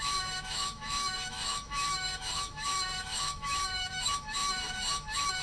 Old plastic ventilator squeaking in a window
An old plastic ventilator ist being opened and closed. You hear the blades spinning from the incoming air.
Recorded in Genoa, Italy.
vent, recording, weird, ventilator, fieldrecording, field-recording, air-conditioning, blowing, noise, conditioning, ventilation, squeeking, squeaking, field, blow, air, fan, wind